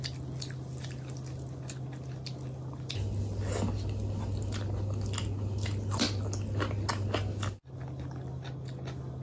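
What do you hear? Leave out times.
Close-miked chewing and mouth sounds of someone eating rice and dal with their hand, with scattered small clicks and smacks.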